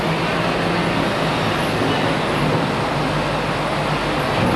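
Diesel engine of a Hino 500 truck running steadily under low load as the truck creeps forward inside a ferry's enclosed vehicle deck, a constant loud drone with a low engine hum.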